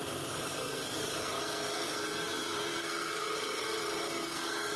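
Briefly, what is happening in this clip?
Wood lathe running while an old butcher knife, used as a scraper, cuts into the spinning wooden blank: a steady rasping scrape over the machine's running.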